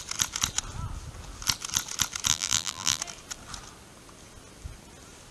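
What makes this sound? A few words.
airsoft pistol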